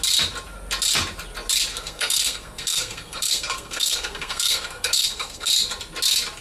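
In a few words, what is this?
ratchet wrench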